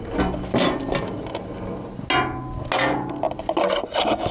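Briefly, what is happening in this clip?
A series of sharp, irregular knocks and clunks, as of hard objects being handled or struck, over a low steady hum.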